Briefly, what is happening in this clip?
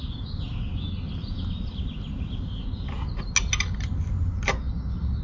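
Hand wrench turning the chain adjuster bolt on a Honda Shadow VLX 600's swingarm, drawing the rear axle back to take up chain slack.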